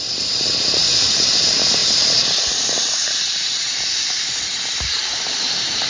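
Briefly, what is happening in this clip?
Steam hissing out of the boiler of a Märklin 16051 toy steam engine.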